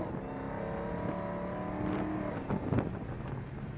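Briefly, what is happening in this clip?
Supercharged 6.2-litre V8 of a Dodge Hellcat, heard from inside the cabin under hard acceleration, its pitch rising as the car pulls.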